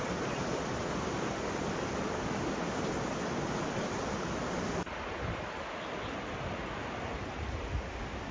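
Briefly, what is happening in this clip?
Steady rush of river water running over shallow rapids, close to the microphone.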